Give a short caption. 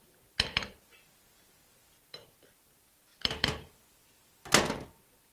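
Chef's knife cutting through a potato omelette and knocking against the ceramic plate beneath: a few sharp clicks and knocks with quiet between them.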